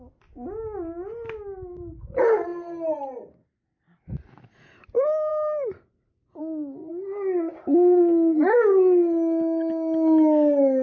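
Alaskan Malamute howling: a string of wavering, gliding howls, the last one long and held before falling away near the end.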